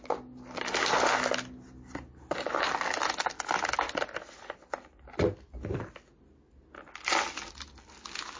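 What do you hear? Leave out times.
Irregular bursts of crinkling and crackling from a plastic tub being handled and tipped, with dry crumbled ayilo clay shifting inside it.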